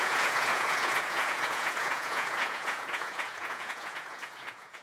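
Audience applauding, the clapping gradually fading away toward the end.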